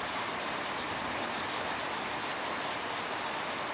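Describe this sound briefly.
Steady rain falling.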